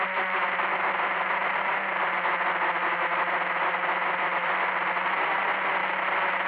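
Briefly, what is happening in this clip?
Blade 350QX quadcopter's four electric motors and propellers whirring steadily, heard close up from its own onboard camera, the pitch wavering slightly as the motors adjust in flight.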